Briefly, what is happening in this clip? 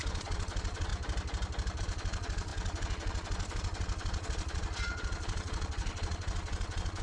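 Tractor engine idling steadily, its firing pulse even throughout, with a few short clinks and knocks over it.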